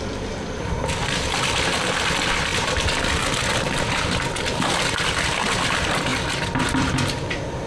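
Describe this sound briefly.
Rice boiling in a large aluminium pot of water over a burner, a steady low rumble, with a long-handled wire skimmer stirring and clinking against the pot.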